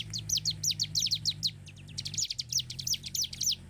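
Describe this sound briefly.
Bar-winged prinia (ciblek) singing.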